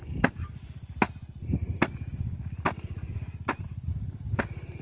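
Broad-bladed digging hoe chopping into clods of soil, seven sharp strikes a little under a second apart, over a steady low rumble.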